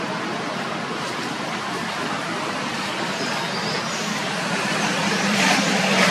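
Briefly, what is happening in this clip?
Outdoor traffic background with a motor vehicle passing by.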